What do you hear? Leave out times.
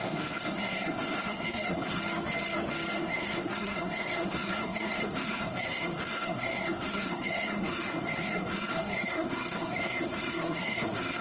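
Laser engraving machine raster-engraving a stone slab.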